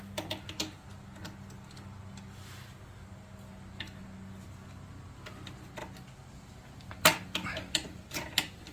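Needle-nose pliers clicking and ticking against the short cotter pin and metal of a bicycle disc brake caliper as the pin is worked loose, with a few sharp clicks early on and a cluster of louder clicks in the last few seconds. A low steady hum runs under the first half.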